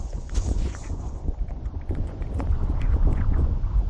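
Wind buffeting the microphone with a constant low rumble, over scattered footsteps squelching and splashing on a waterlogged, muddy road.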